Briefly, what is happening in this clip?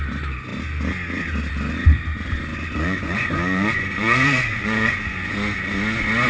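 Motocross dirt bike engine revving up and down as it is ridden.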